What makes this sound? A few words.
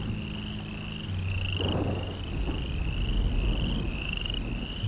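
animal chirping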